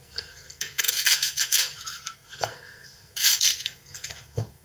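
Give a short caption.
Kitchen knife cutting through fresh apples held in the hand: irregular crisp cuts and scrapes as bruised spots are trimmed and the apples divided into pieces. A few soft knocks come between the cuts.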